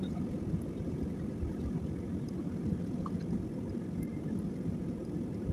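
Steady low rumble of an Airbus A320-family jet airliner rolling along the runway, heard from inside the cabin.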